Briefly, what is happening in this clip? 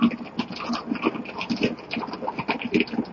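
Close-miked eating and drinking mouth sounds: irregular quick clicks and smacks of chewing and sipping.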